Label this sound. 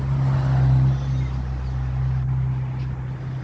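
vehicle engine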